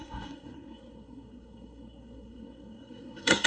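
Kitchen handling sounds over a steady low hum: a couple of soft bumps just after the start, then a brief clatter of several quick hard knocks near the end, like a utensil or container set down on the counter.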